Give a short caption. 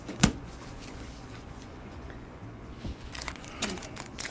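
A foil trading-card pack wrapper being torn open and crinkled.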